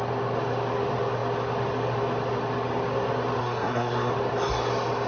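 Steady background hum and hiss, with a low drone and a fixed mid tone running throughout. A little after four and a half seconds in there is a brief soft rustle with a low bump.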